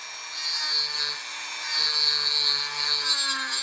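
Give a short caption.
Dremel 3000 rotary tool running a small ball carving burr against wood.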